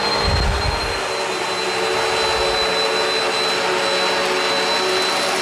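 Bissell CleanView Swivel Pet upright vacuum running steadily on carpet: a constant motor hum with a thin high whine, probably while sucking up scattered kitty litter. A brief low rumble comes about half a second in.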